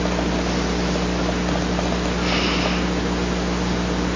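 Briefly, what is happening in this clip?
Steady low hum with a few faint, short scrapes of a small carving knife shaving a bar of Ivory soap.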